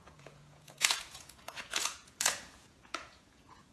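A metal seafood tool cutting and cracking the hard shell of a king crab leg: a string of sharp snaps and clicks. The loudest come about a second in and again near two and a half seconds.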